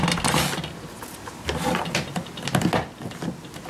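Small plastic candy wrappers crinkling and clicking as fingers rummage through them in a plastic egg shell, in several short bursts with the loudest at the start.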